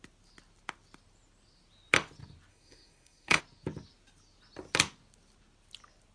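Sharp plastic knocks as a small ink pad is tapped onto a clear photopolymer stamp on an acrylic block and the block is set down on card: three loud knocks about a second and a half apart, with lighter clicks between.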